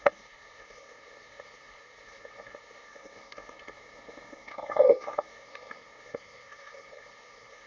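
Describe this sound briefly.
Muffled underwater sound picked up by a submerged camera: water swishing and gurgling around it in stretches, over a faint steady hum.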